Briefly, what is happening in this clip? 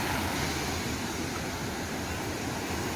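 Surf breaking and washing up onto a sandy beach: a continuous rushing wash that swells and eases, with wind buffeting the microphone.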